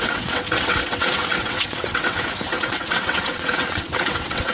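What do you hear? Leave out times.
Metal game cart rattling and clinking over rough ground as it is pushed through dry grass, a dense run of irregular metallic clicks.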